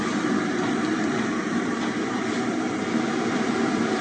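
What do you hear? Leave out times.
Batch of cut potato sticks deep-frying in a full iron kadai of hot oil: a steady, dense sizzle and bubbling.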